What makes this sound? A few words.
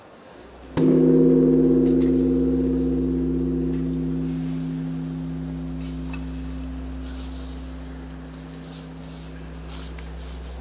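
gong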